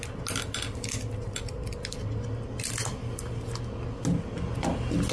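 Light scattered clicks and taps of a plastic spudger and fingers handling the opened phone's internal parts, the sharpest click about four seconds in, over a faint steady hum.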